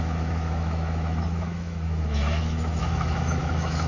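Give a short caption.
Heavy diesel engines of a crawler bulldozer and dump trucks running loud and steady, the engine note dipping and recovering briefly a few times as the load changes.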